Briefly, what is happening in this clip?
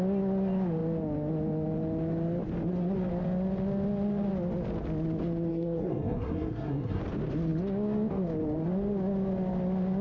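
Can-Am Maverick R's turbocharged three-cylinder engine, heard from the cockpit.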